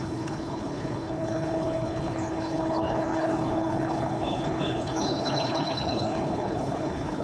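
A steady droning hum over outdoor background noise, with a short run of quick, high chirps about five seconds in.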